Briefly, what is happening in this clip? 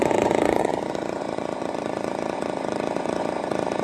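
Ported Poulan 245A two-stroke chainsaw engine running on its first start.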